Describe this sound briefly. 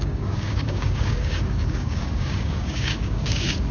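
Dry red soil blocks being crumbled and rubbed by hand: irregular gritty crunches and scrapes, over a steady low rumble.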